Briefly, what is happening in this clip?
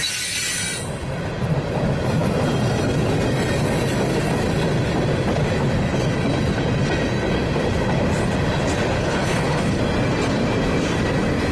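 Mixed freight cars of a manifest freight train rolling past close by: a loud, steady rumble and clatter of steel wheels on the rails.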